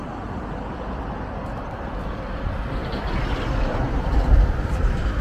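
Street ambience of road traffic: a steady hum of passing vehicles with a low rumble that swells about four and a half seconds in.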